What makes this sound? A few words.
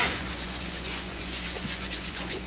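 hands rubbing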